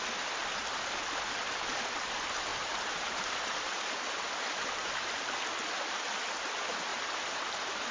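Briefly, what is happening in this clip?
Small rocky stream running, a steady rush of water.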